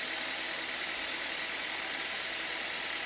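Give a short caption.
Band sawmill running steadily: its drive and spinning blade keep up an even, loud mechanical noise with a high hiss.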